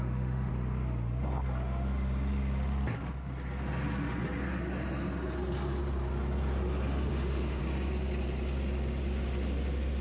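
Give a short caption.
Bobcat 463 skid steer's small diesel engine running under load as it drives.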